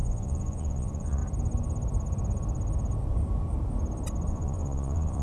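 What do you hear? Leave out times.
Jet engines of a Boeing 747 at takeoff power during its takeoff roll.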